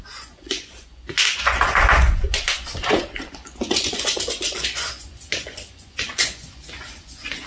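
Boston terrier's claws clicking and tapping on a hard floor as it trots, with a heavier thump about one and a half seconds in.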